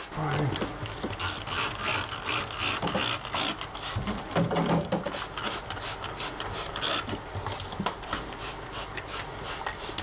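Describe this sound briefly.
A hand trigger spray bottle squirting again and again into a gas boiler's open heat exchanger.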